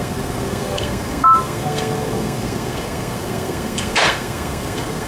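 Brother Dream Machine embroidery machine's touchscreen giving a single short two-tone key beep about a second in as the stylus taps the screen. A brief scratchy click follows about three and a half seconds in, over faint ticking about once a second.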